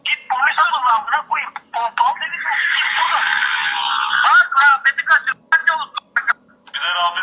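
Voices of a phone call, heard as thin, narrow-band telephone speech. There is a denser stretch of talk about a third of the way in.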